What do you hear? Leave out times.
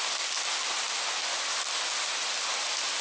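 Steady rain falling, a constant even hiss with many small scattered drop ticks.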